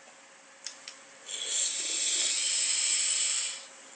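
A single click, then a steady hiss lasting a little over two seconds as a long hit is drawn through an e-cigarette tank, the air pulled through the coil and wick as it fires.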